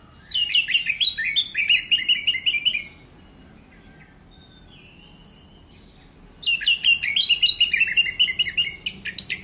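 Orange-headed thrush singing: a fast, varied run of high chirping notes for about two and a half seconds, then a second longer run starting about six seconds in.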